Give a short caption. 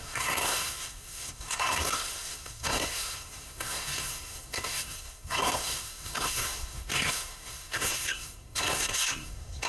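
Dry leaves and twigs being raked across a concrete pavement: repeated scraping, rustling strokes.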